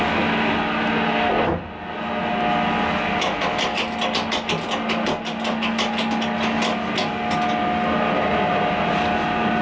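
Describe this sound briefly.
Old 1920s–30s Express electric passenger lift running, with a steady motor whine and hum under frequent rattling clicks of the car and its fittings.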